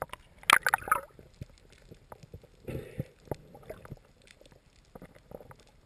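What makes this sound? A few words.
underwater noise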